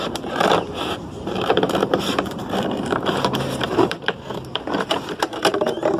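Scissors cutting around the base of a thin plastic 5-litre water bottle: repeated snips and clicks of the blades through the plastic, with the bottle wall crackling and crinkling as it is turned.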